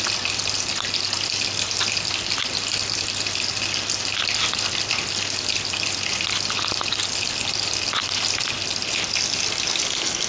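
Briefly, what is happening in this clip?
Water trickling steadily from a small vivarium waterfall.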